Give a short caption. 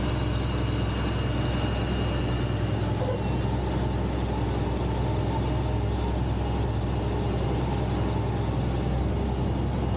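Tractor engine running steadily under load while pulling a planter, a constant low drone.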